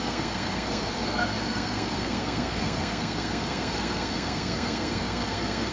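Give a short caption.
Steady engine-like rumble and hiss.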